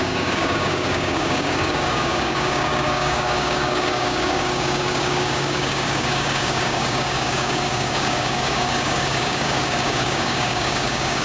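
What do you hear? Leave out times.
Commuter train's locomotive engine running steadily with a low hum.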